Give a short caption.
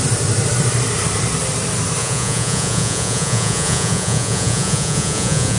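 Steady rushing noise of a glassblowing workshop's gas burners, the furnace and the torch flame heating the glass.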